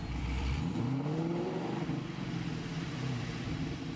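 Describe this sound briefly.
A car engine revs up and down.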